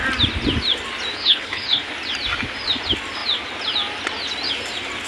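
A bird calling: a run of short, high, falling chirps, two or three a second, with a few low thumps in the first second.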